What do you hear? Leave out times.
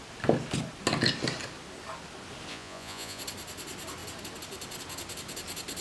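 Coloured pencil scratching on paper in quick back-and-forth shading strokes.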